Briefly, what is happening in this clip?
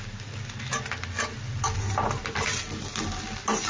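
A perforated steel ladle scraping and clinking against a steel kadai as fried cabbage Manchurian balls, onion and capsicum are stir-fried on high flame, with a sizzle of hot oil beneath.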